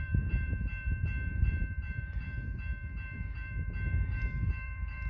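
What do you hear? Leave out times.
Wind buffeting the microphone over the rumble of an approaching Union Pacific freight train.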